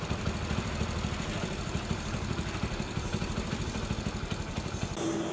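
An engine idling with an even low throb. About four and a half seconds in, it gives way abruptly to a steady hum with a high hiss.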